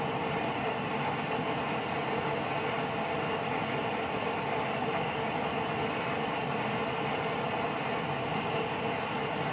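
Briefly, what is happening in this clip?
Heat-treating furnace running: a steady, unchanging mechanical hum and hiss carrying several faint constant tones.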